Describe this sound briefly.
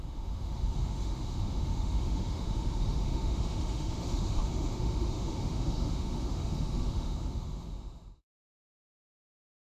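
London Overground Class 378 electric train running past on an elevated line: a steady rumble of wheels on rails.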